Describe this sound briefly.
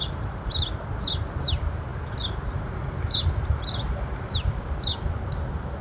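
A songbird calling over and over.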